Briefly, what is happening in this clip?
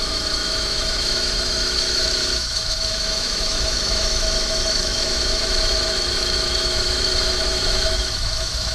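Motorcycle engine running under way, heard from the bike itself, with a steady low wind rumble on the microphone. The engine note shifts and drops back several times as the throttle is eased and reopened.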